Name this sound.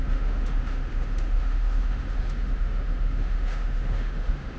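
ambience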